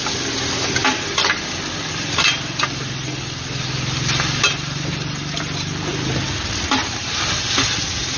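Rice noodles, egg and tofu sizzling in oil on a large shallow wok while a metal spatula stirs and tosses them, with a handful of sharp clanks as the spatula strikes the pan.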